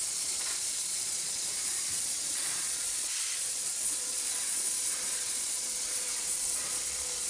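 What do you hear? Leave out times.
Victorian Railways R-class 4-6-4 steam locomotive R766 moving slowly with a steady hiss of escaping steam.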